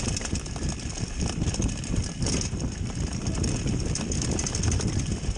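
Mountain bike descending a rough dirt track at speed: a steady low rumble of tyres over the ground, with constant rattling clicks from the bike.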